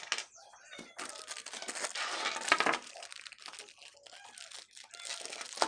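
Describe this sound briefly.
Thin plastic packaging bags crinkling and rustling as they are handled and slit open with a utility knife.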